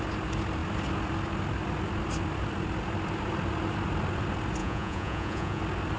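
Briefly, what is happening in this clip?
A steady low hum over even background noise, with a few faint light clicks.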